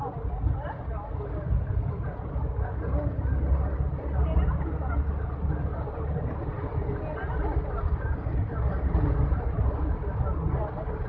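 Steady low rumble of a vehicle's engine and tyres heard from inside while driving, with people's voices talking over it.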